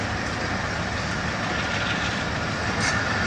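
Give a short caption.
Pakistan Railways passenger coaches rolling past on the move, a steady rumble of wheels on the rails with sharp clicks every so often as the wheels cross rail joints.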